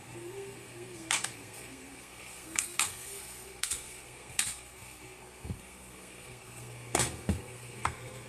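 Pry tool prising the grille sleeve off a JBL Flip 5 Bluetooth speaker: sharp plastic clicks and snaps, about eight at irregular intervals, some in quick pairs.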